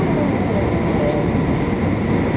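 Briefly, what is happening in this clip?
Steady cabin drone of an Airbus A350-900 on approach, heard from inside the cabin: Rolls-Royce Trent XWB engines and rushing airflow.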